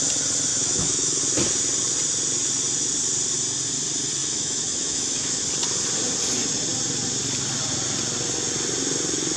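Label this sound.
engine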